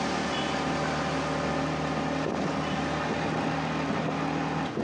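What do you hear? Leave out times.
Auto-rickshaw's small engine running steadily as it drives through traffic, heard from inside the open cabin, with a few brief higher-pitched sounds from the traffic around it.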